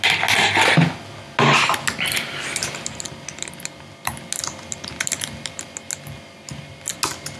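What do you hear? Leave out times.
Typing on a computer keyboard: scattered light key clicks in short runs.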